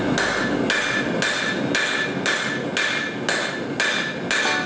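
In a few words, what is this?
hammer on anvil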